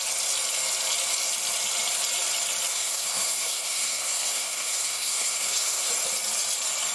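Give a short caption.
Kitchen tap running steadily into a stainless steel sink while a cast aluminum skillet is scrubbed under it with a sponge.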